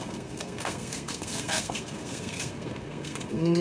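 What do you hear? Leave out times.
Metal slotted spatula scraping over a foil-lined baking sheet and a plate while roasted vegetables are served.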